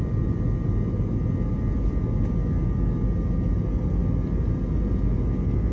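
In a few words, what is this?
jet engine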